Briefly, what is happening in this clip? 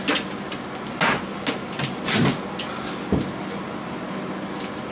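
Irregular knocks and clunks of boards and ceiling material being handled and shifted in an opened ceiling: about a dozen sharp strikes.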